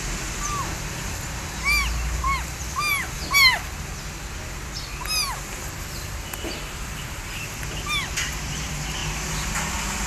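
Kitten meowing about seven times in short, high-pitched mews that rise and fall, most of them bunched in the first few seconds with a couple more spaced out later.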